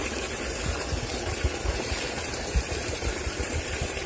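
Steady rush of a small stream's running water, with irregular low thumps on the microphone.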